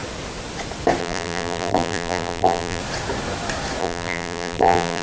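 Vegetable peeler stripping a raw potato: four sharp clicks at uneven intervals, the loudest near the end, with fainter scraping strokes between.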